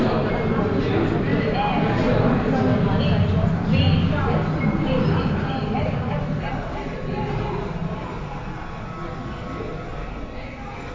Düsseldorf, Malkasten, media exhibition - düsseldorf, malkasten, media exhibition
at an media exhibition at düsseldorf malkasten building
soundmap nrw - social ambiences and topographic field recordings
Deutschland, European Union, 19 April 2010